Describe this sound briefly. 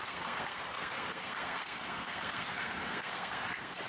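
Automatic ultrasonic bottle-washing machine running: a steady machine hum under a dense, continuous clatter of small glass bottles moving through the feeder and star wheel.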